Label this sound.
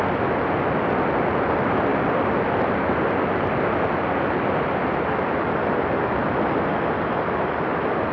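ultralight aircraft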